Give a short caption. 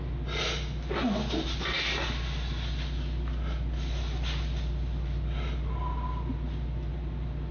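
A lifter's sharp, forceful breaths as he braces under a loaded squat bar.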